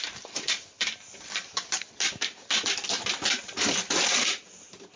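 Hard plastic panels clacking and rattling as they are handled and fitted together: a rapid, irregular run of clicks, with a louder scrape about four seconds in.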